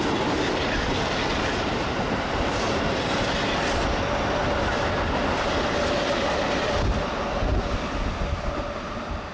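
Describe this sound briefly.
Two Keisei electric commuter trains passing at about 60 km/h, one after the other. First a 3700-series train runs by with a steady rumble.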